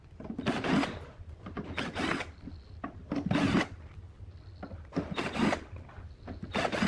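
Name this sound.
cordless drill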